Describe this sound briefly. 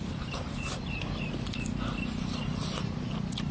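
Close-up eating sounds from a chicken leg eaten by hand: chewing, biting and wet lip smacks, heard as scattered sharp clicks.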